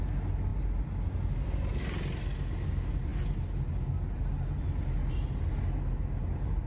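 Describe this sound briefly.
Steady low rumble of engine and road noise inside a moving car's cabin, with a few short sharper sounds from the traffic along the way.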